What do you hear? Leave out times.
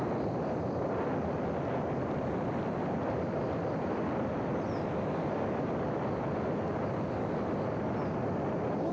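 A homemade electric RC airplane in flight, heard as a steady rushing drone of airflow and wind.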